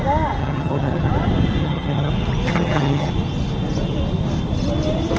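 Indistinct voices talking at a distance over a steady low rumble of wind noise.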